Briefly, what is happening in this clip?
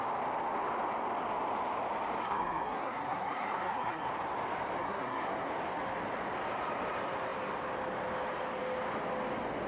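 Jet engines of a Boeing 737-800 airliner, CFM56 turbofans, during landing and rollout: a steady rushing noise that holds at one level.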